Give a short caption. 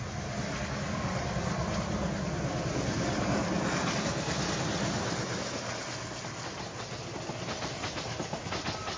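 ALCO WDM-3A diesel-electric locomotive.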